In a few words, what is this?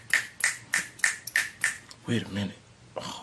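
finger snap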